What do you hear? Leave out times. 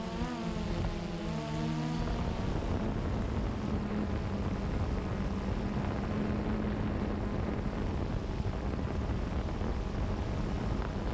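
Multirotor drone's motors and propellers whining steadily, picked up by its onboard camera, over a rushing hiss.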